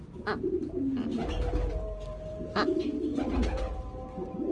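Pigeons cooing in low, warbling phrases, with a few sharp clicks in between.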